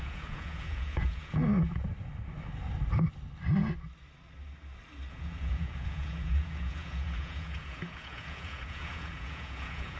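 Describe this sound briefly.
Wind buffeting the microphone and water rushing along a towed inflatable banana boat, a steady low rumble with spray hiss.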